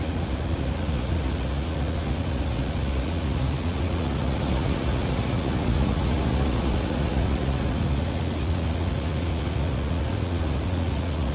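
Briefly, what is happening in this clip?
Light aircraft's engine and propeller drone heard from inside the cabin, with airflow noise, as the plane descends on approach to land. The drone is steady, its low tone shifting slightly a few times.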